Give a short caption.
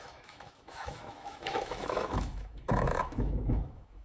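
Pages of a hardcover picture book being turned and the book handled close to the microphone: uneven paper rustling and rubbing.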